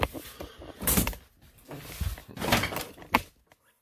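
Refrigerator door being opened and a bowl handled into it: a run of knocks and thuds, the loudest about half a second in, stopping abruptly near the end.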